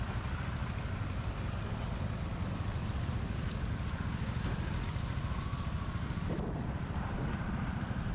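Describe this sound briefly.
Wind buffeting the microphone over the steady rumble of a vehicle travelling along a badly broken road.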